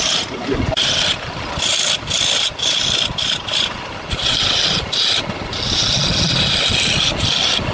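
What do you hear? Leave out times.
Turning chisel cutting into a spinning wooden spindle on a lathe: a hissing scrape in repeated strokes, broken by brief gaps where the tool comes off the wood. The lathe's electric motor runs underneath.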